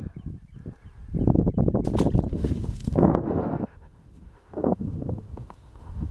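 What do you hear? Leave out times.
Wind and handling noise on a handheld camera's microphone: irregular low rumbling bursts as the camera is moved about.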